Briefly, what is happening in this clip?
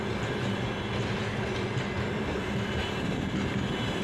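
Freight wagons of a mixed freight train (boxcars, gondolas, container flatcars) rolling past at low speed, their wheels clattering rhythmically over rail joints.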